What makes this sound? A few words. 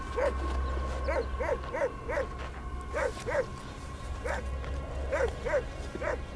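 dog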